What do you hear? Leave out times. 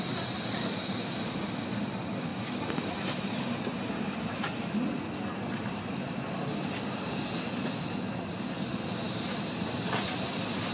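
A steady, high-pitched chorus of summer cicadas, swelling and easing in waves.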